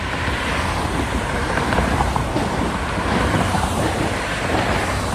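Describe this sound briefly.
Road traffic on a multi-lane street: cars passing one after another, the tyre and engine noise swelling and fading as each goes by, over a steady background of traffic.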